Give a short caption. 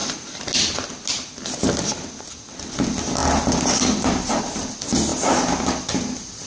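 A sheet of origami paper being folded and creased by hand: the paper rustles and crinkles sharply as fingers press and run along the folds. The sounds come in several short bursts with quiet pauses between them.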